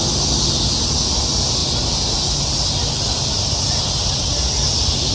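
Steady chorus of insects, a continuous high-pitched shimmer, over a low rumble.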